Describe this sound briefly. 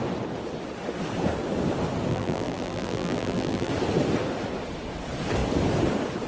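Sea surf washing in.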